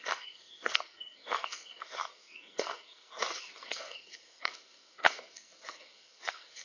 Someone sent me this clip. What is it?
Soundscapes > Nature
Footsteps through a wood
Walking on a dirt path through the woods at the beck in Keighley, West Yorkshire
walking, nature, field-recording, birds, footsteps